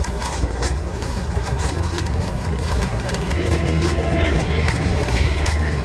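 Large gantry-type 3D concrete construction printer running: a steady, low engine-like mechanical hum that grows somewhat louder midway.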